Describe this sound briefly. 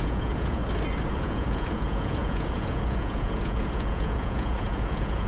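Peterbilt cabover truck's Caterpillar diesel running at a standstill.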